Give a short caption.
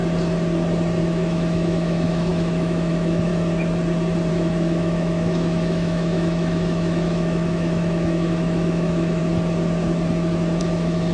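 A steady hum made of a few constant tones that never change.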